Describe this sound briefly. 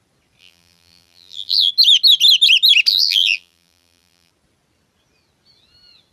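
Songbird singing from a trap cage.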